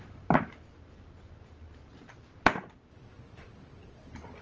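Two sharp knocks about two seconds apart, with faint small ticks between, from a hand working at the metal chassis and heatsinks of a stripped-down Crown 2400 power amplifier.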